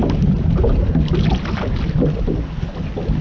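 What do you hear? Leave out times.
Wind rumbling on the microphone aboard a small fishing boat, with irregular low knocks and slaps of water against the hull.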